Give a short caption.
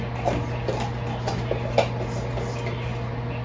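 A few light clicks and knocks from handling in a kitchen, over a steady low hum.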